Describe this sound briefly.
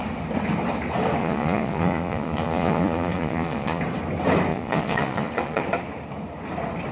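XCMG hydraulic excavator's diesel engine running while it loads broken stone into a steel dump truck body, with rocks clattering and banging against the bed and each other. Several sharp knocks stand out above the steady engine sound.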